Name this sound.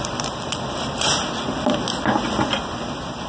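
screwdriver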